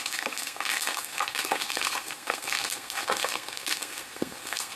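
Clear plastic packaging bag crinkling in irregular sharp crackles as hands grip and shift the bagged meter in its box.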